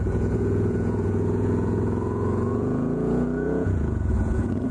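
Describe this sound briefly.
Yamaha Virago 250 custom chopper's air-cooled V-twin engine under way, its pitch rising and falling as the throttle is worked.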